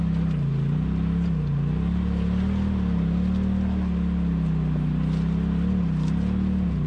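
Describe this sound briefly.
Off-road vehicle engine under load, its revs rising and falling over and over.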